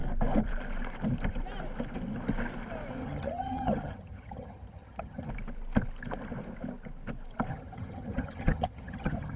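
Whitewater kayak paddling close to the boat: rushing river water with repeated splashes and knocks from the paddle strokes. About three seconds in there is a brief voice call that rises and then falls.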